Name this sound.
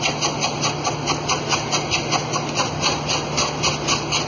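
chopstick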